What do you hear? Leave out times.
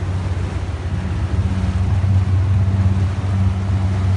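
Outboard motor running steadily with a low hum while the boat is under way, over the rush and splash of water along the hull and the wake.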